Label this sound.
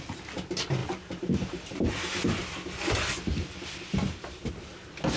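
knocking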